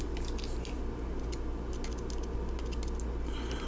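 Small screwdriver working the screws of a folding knife's handle: a sharp click or two at the start, then scattered light metallic ticks and taps.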